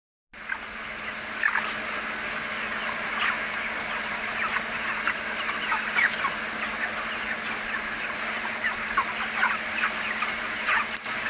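A flock of white broiler chickens calling together: many short, high, downward-sliding peeps and clucks overlapping without a break, over a steady low hum.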